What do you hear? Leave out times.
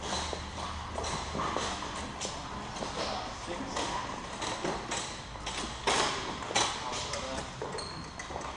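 Indistinct chatter of people in a large, echoing hall, with frequent sharp clicks and knocks close by and a low hum that comes and goes.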